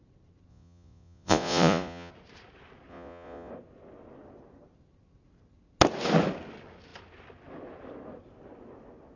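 Two shots from an ArmaLite AR-15 SPR Mod 1 rifle in 5.56, about four and a half seconds apart, each followed by a rolling echo that fades over about three seconds.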